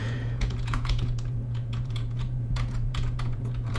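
Typing on a computer keyboard: an irregular run of faint key clicks as an email address is entered, over a low steady hum.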